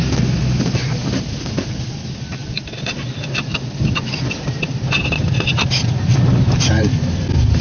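Metal clinks and taps from handling bolts and a water pump at a car engine, coming more often in the second half, over a steady low rumble.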